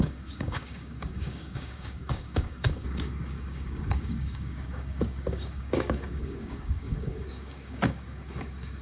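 Raw beef slices being gathered up by hand from a wooden cutting board: irregular soft slaps and knocks of meat and hands on wood. The loudest knock comes about seven and a half seconds in.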